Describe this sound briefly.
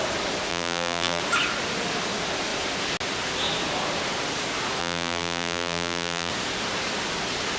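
Steady hiss of an indoor aviary's room ambience, with faint scattered chirps and distant murmurs.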